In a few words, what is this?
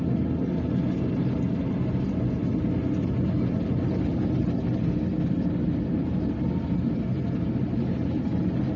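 combine harvester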